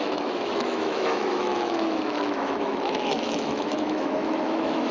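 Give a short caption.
Several late model stock car V8 engines running hard around the oval at once, their overlapping pitches sliding down and back up as the cars pass.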